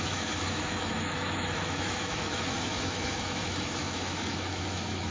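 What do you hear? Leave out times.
Claas Challenger 75E crawler tractor's diesel engine running steadily under load while it pulls a Väderstad Top Down cultivator through the soil.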